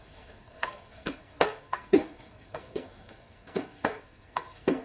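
Knife chopping through pieces of red snapper onto a wooden cutting block: a run of sharp chops that starts about a second in, roughly two to three a second at an uneven pace.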